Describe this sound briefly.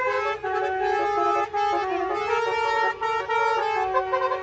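Telolet (basuri) multi-tone air horns playing a tune in steady stepped notes.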